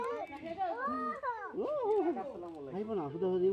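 Young children's voices talking continuously, high-pitched.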